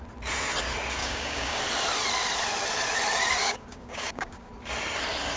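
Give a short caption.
HYTORC Lithium Series II battery torque wrench running under load as it tightens large test bolts to 900 and 1,000 foot-pounds: a steady motor-and-gear whir in three runs with short pauses between.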